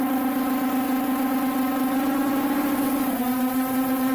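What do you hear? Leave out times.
Quadcopter's electric motors and propellers buzzing loud and steady, heard from a phone mounted on the craft itself.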